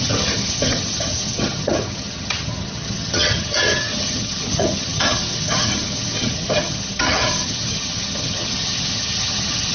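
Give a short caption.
Vegetables sizzling in hot oil in a nonstick wok, with a utensil scraping and clacking against the pan as they are stirred.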